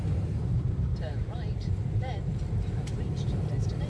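Car interior noise while driving at low speed: a steady low engine and road rumble with no change in pace.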